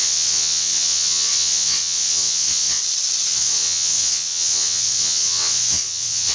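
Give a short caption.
Chopped garlic and onion sizzling in hot oil in a wok while being stirred.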